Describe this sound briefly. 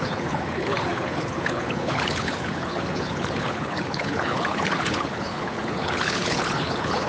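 Swimming-pool water sloshing and trickling as swimmers move through it.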